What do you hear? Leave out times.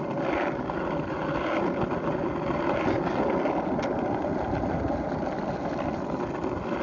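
Cruiser skateboard's wheels rolling over asphalt, a rough uneven rumble.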